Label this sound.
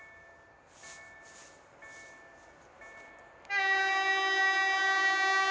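train horn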